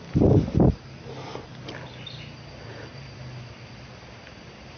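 Two dull low thumps in quick succession about half a second in, then faint forest background with a steady high insect drone.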